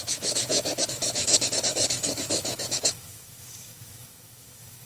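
Highlighter pen scribbling back and forth on paper in quick, even strokes, about ten a second, stopping about three seconds in.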